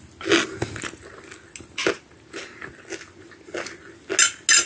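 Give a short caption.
A person chewing biryani with fried cashew nuts and cucumber and tomato salad: irregular chews and crunches.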